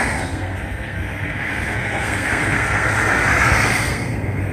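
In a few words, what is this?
train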